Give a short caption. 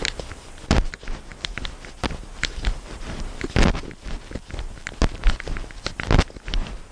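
A cat's paws stepping over old wooden boards, heard close up through a camera worn on the cat: irregular soft clicks and knocks.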